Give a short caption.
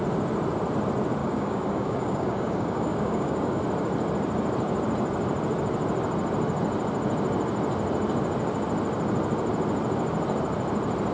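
Steady running noise of a train standing at a station platform, with a thin high whine held above it throughout.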